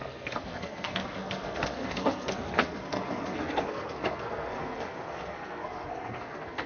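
Narrow-gauge steam locomotive and tender running past close by: a rushing clatter full of irregular sharp clicks from the wheels and running gear, loudest about three seconds in and then fading as it moves away.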